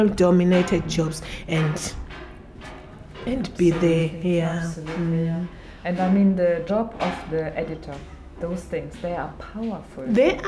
Makokoba, NGZ, Studio of the painter Nonhlanhla Mathe, Bulawayo, Zimbabwe - Priscilla Sithole - men, women, film and technical jobs….
Priscilla Sithole, pioneering women filmmaker in Bulawayo, here tells her story how she first encountered a movie-camera on one of the tours with Amakhosi Productions to Switzerland, and how life took off from there… today, Priscilla is most dedicated to the task of passing on her skills to young women through her Ibhayisikopo Film Project:
We are in the Studio of the painter Nonhlanhla Mathe, and you can here much of the activities in the other studios and the courtyard of the National Gallery… a conversation with our host, Nonhlanhla will follow…